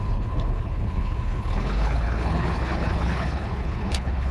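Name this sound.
wheel loader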